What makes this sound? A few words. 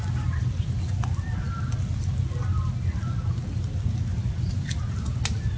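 bird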